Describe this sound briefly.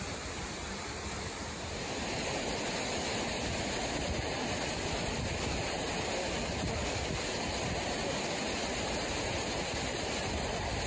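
Rushing mountain stream tumbling over rocks, a steady roar of water, with wind buffeting the microphone.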